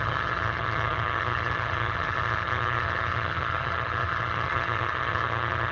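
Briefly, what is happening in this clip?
Paramotor engine and propeller running steadily at constant cruise throttle, a continuous drone with no change in pitch.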